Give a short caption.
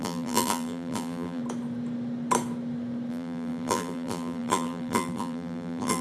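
Metal spoon clinking and scraping against a glass jar as slime glue and activator are stirred, in irregular sharp clinks with a steady low hum underneath.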